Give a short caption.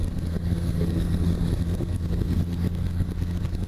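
Weight-shift trike's engine and pusher propeller running steadily in flight, a constant low hum with no change in power.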